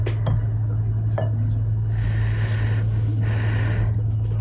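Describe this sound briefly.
A wooden spoon knocking lightly a few times against a ceramic soup bowl as seaweed soup is scooped up, over a low steady hum.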